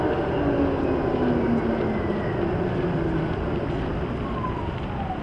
Sound effects > Vehicles
Tram00050160TramArriving
Tram arriving to a nearby stop. Recorded during the winter in an urban environment. Recorded at Tampere, Hervanta. The recording was done using the Rode VideoMic.
tram, winter, transportation, vehicle, city